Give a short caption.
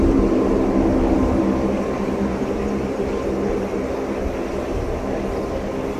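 Lockheed C-130J Super Hercules' four Rolls-Royce AE 2100 turboprops with six-blade propellers, a steady propeller drone as the aircraft flies away after takeoff.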